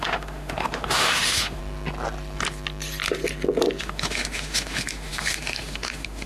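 Paper being handled, crinkled and torn by hand, with one longer tearing noise about a second in and scattered crackles after, over a steady low electrical hum.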